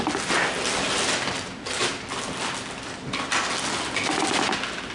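Plastic packaging bags rustling and crinkling in uneven bursts as they are pulled open and slid off a ring flash and its controller, with a few brief squeaks of plastic.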